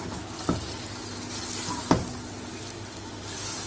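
Raw chicken pieces sizzling in oil in a nonstick pan while being stirred with a spatula, fried until the meat changes colour. A couple of sharp knocks of the spatula on the pan, the louder one about two seconds in.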